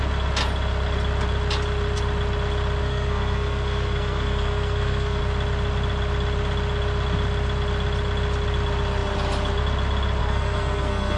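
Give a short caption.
Kubota M5660SU tractor's diesel engine running steadily.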